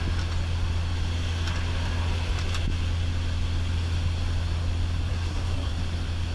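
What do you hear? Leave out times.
Motor yacht under way, its engines giving a steady low drone with an even hiss over it.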